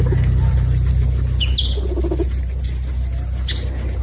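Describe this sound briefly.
Guinea pigs munching fresh grass: scattered crisp crunching clicks over a steady low rumble.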